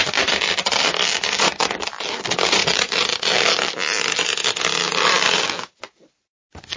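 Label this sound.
balloon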